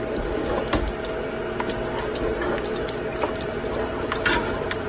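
A spoon stirring thick walnut chili in a pot, with a few light clicks of the spoon against the pot, over a steady background hum.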